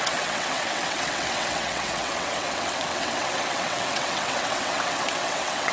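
Steady rain falling on wet pavement and vehicles, an even hiss.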